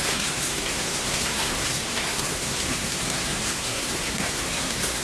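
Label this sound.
rain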